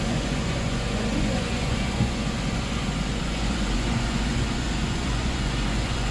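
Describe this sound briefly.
Steady low background rumble.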